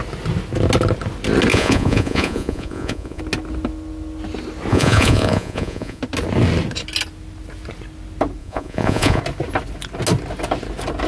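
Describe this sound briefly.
Scattered clicks, taps and rattles of hands working on plastic dashboard trim and metal radio-release keys, with a keyring jangling.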